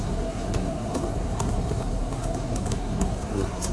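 Typing on a computer keyboard: about ten irregular keystrokes, over a faint steady hum.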